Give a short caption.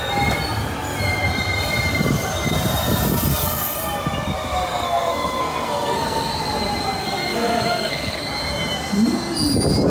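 JR West 223 series electric train pulling into the platform and slowing to a stop.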